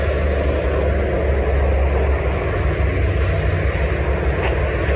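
Steady low rumbling outdoor noise with no clear events.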